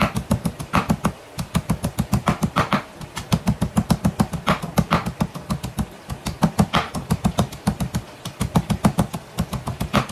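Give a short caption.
Stone pestle pounding garlic cloves in a stone mortar.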